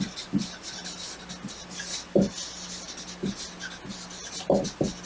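Dry-erase marker writing on a whiteboard, with scratchy strokes and a few soft knocks against the board, the loudest near the end.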